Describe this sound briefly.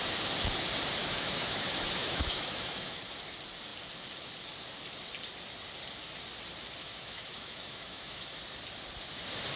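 Heavy rain pouring down in a dense, steady hiss.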